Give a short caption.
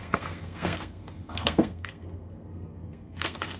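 Cardboard snack carton and its wrapped wafer packs being handled: scattered taps, clicks and rustles.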